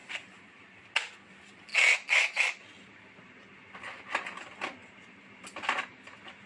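Sharp hard-plastic clicks and knocks from handling a cordless reciprocating saw and its moulded plastic carrying case. A loud run of three clacks comes about two seconds in, followed by scattered lighter clicks.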